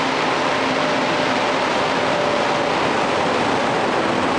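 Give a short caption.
Interior running noise of an MR-63 rubber-tyred metro car: a loud, steady rush with a faint whine that drifts slowly down in pitch as the train slows towards a station.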